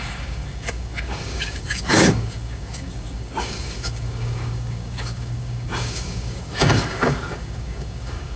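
Small plastic clicks and knocks from a hand-held Jeep Commander sunroof sunshade roller as its spring-loaded rod is worked into place, with one sharp, loud click about two seconds in and two smaller clicks near the end.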